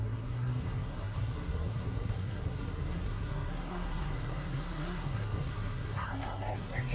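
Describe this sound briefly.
Kawasaki KRX side-by-side's parallel-twin engine running steadily under way on a trail.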